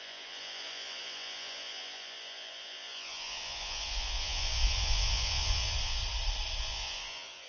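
A small electric motor in a cordless handheld vacuum / air duster runs with a high whine. About three seconds in it grows louder, with a deep rush of air added. Near the end it winds down, the whine falling away.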